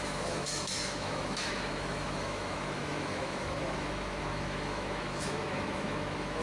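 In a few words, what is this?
air hiss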